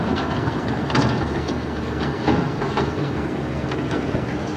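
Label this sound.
dump truck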